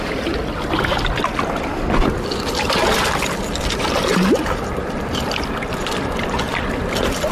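A hooked striped bass splashing and thrashing at the water's surface near the shore, with irregular water sounds and short bursts of noise.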